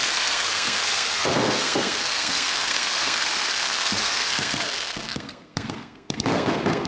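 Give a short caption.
Aerial fireworks going off.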